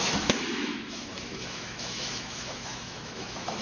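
A taekwondo kick striking a handheld kicking paddle: one sharp slap about half a second in.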